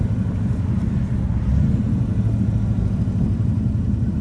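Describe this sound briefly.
1974 Corvette Stingray's V8 engine running as the car cruises, heard from the open cockpit with no top on.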